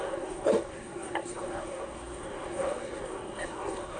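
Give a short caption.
Indistinct voices chattering in the background.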